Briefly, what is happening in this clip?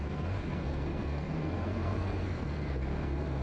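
Yamaha YFZ450 ATV's single-cylinder four-stroke engine running under throttle while riding a dirt trail, close to a camera mounted on the quad.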